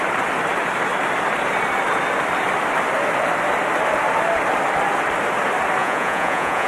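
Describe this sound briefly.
A large audience applauding steadily.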